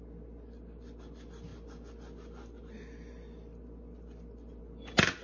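Knife cutting and scraping through a raw turkey carcass on a cutting board: faint scratching strokes over a steady low hum, then one sharp knock about five seconds in.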